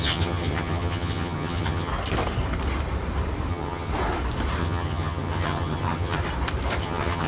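Two Great Danes playing on bare ground: scuffling paws, sniffing and a brief high dog whimper near the start, over a steady low rumble.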